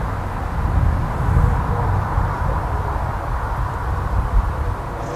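Outdoor background noise: a steady, uneven low rumble with a light hiss above it and no distinct events.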